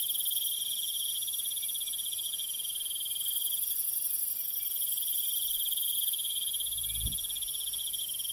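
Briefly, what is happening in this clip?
Insect chorus: steady, shrill trilling at several high pitches.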